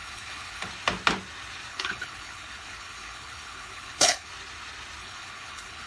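Chicken and potato pieces sizzling steadily in a frying pan. A wooden spatula knocks against the pan several times in the first two seconds while stirring, and there is a single louder knock about four seconds in.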